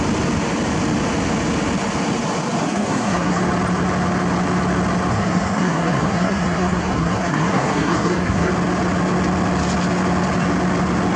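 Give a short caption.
Kobelco SK200 excavator's diesel engine running steadily under load as the machine crawls onto a self-loader truck's deck, with the rumble and clank of its steel tracks and a few sharp knocks.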